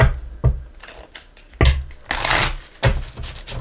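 Tarot cards being shuffled and handled, with a brief swish of sliding cards in the middle. Four sharp knocks, the two loudest about a second in and just before two seconds in.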